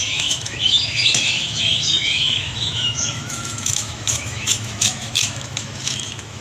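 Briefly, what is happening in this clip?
Fish being cut up on an upright curved blade: irregular sharp clicks, crunches and scrapes as the blade goes through scales, skin and bone.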